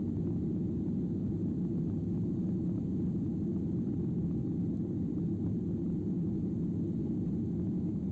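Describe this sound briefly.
Cabin noise inside a Ryanair Boeing 737 as it rolls along the runway: a loud, steady deep rumble of the jet engines and the wheels on the tarmac.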